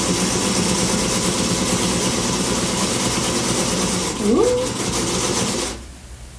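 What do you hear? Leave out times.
Singer Featherweight sewing machine stitching through the quilt layers.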